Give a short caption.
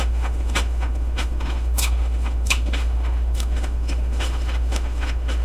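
Close-miked eating of cold yeolmu naengmyeon.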